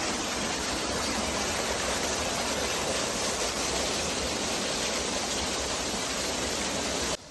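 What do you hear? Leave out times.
Water rushing steadily through a shrimp pond's drain sluice into a harvest net.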